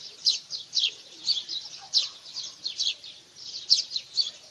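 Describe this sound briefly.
A small bird chirping over and over.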